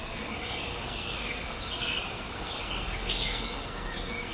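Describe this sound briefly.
Many small birds chirping and trilling without a break, over a steady low outdoor noise floor with a faint steady hum.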